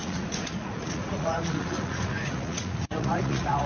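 A man speaking Thai to a group outdoors, over a steady low rumble. The sound drops out for an instant at an edit about three seconds in.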